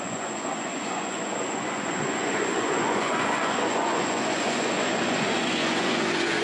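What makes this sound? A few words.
engine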